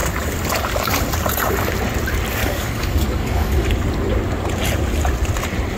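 Water lapping and slapping against a small fishing boat, with scattered small splashes, over a steady low rumble of wind on the microphone.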